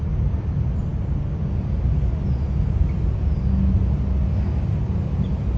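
Steady low outdoor rumble, with several faint, short, high bird chirps over it.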